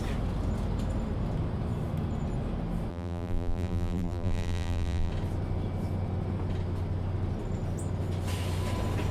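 Mercedes-Benz Citaro C2 Ü Hybrid city bus heard from inside: its diesel engine runs at a steady low hum, with creaks and a short rattle from the body about halfway through. About a second before the end comes a hiss of air.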